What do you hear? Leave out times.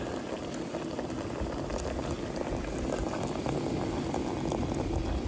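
Water boiling in a wood-fired stainless-steel samovar, with a thin stream of hot water running steadily from its tap into a metal teapot.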